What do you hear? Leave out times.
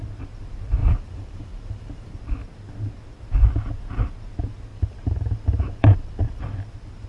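Muffled low rumbles and knocks picked up by a camera moving underwater in a garden pond.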